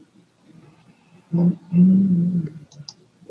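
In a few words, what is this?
mouse click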